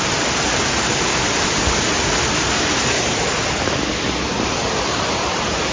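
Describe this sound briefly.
Small rocky stream rushing and splashing down over stones: a steady, even rush of water.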